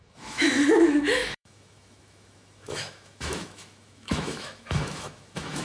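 Siberian husky gives one short, wavering, howl-like vocalization that cuts off abruptly. Then about five short soft sounds come roughly half a second apart as a husky puppy jumps and paws at a cat.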